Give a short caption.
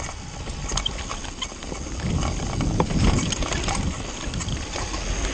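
Mountain bike descending a dirt and gravel trail: wind buffeting a rider-carried camera's microphone, with tyres rolling over dirt and the bike rattling over bumps, rising and falling in loudness with speed.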